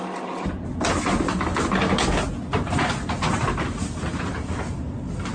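Footsteps and light knocks of things being handled: a dense run of short clicks, loudest between about a half and two and a half seconds in, then thinning out.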